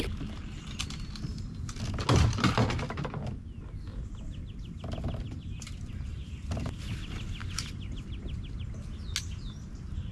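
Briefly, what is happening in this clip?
Small birds chirping in quick repeated trills, over a steady low background hiss.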